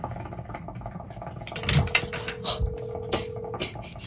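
A telephone ringback tone sounds once for about two seconds while an outgoing call rings, over scattered light clicks and handling noise.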